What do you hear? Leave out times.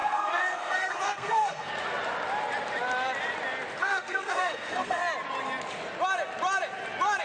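Several voices of coaches and spectators shouting over one another in a large, echoing arena during a wrestling bout, with a few short, high squeaks of wrestling shoes on the mat.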